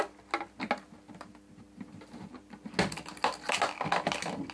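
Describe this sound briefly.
Plastic clicks and knocks from a moped's front storage box: the lid being shut and its key lock worked.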